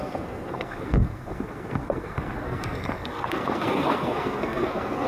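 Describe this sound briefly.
Water lapping and wind around a small fishing boat.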